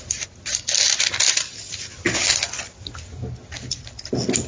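Soft rustling and handling noises in several short bursts, with a softer, lower sound near the end.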